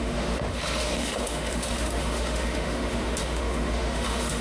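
Chicken broth pouring from a tipped stainless steel pot into a plastic colander over a bowl, a steady stream of splashing liquid. A few light knocks in the first second and a half.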